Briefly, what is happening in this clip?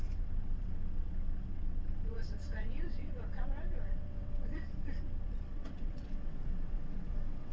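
Minibus engine and road noise heard from inside the cabin: a steady low rumble while the bus drives down a steep, narrow road.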